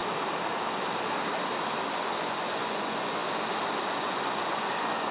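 Steady, even street noise with a faint, high, steady whine running through it; no single event stands out.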